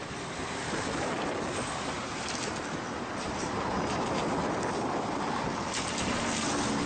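Steady driving noise of a moving road vehicle heard from inside by an open window: road and engine noise with wind, and a few sharp rattles.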